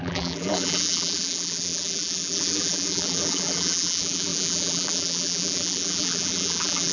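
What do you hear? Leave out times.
Yellowfin tuna steaks sizzling as they fry in hot oil in a steel pan.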